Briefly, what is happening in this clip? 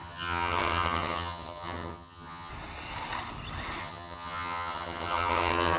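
Castle brushless motor of an Arrma Infraction Mega RC car on a 3S conversion, whining up and down in pitch with each burst of throttle and braking, over a steady rushing of tyres on a rough road.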